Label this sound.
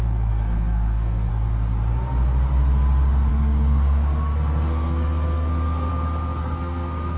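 crane engine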